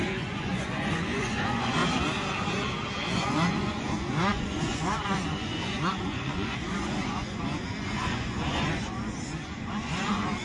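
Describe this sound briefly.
A pack of small youth motocross bikes racing, several engines revving at once with their notes rising and falling and overlapping.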